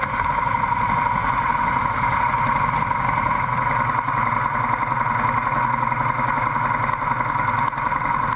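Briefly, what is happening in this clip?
Motorcycle engine running while riding slowly through city traffic.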